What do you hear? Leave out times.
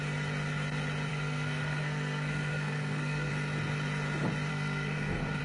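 Steady hum and hiss inside the cab of steam locomotive #58.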